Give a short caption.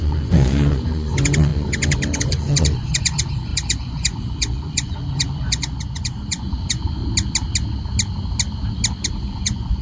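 Outdoor evening ambience.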